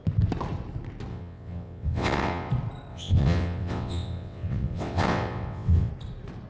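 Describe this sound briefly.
Squash rally.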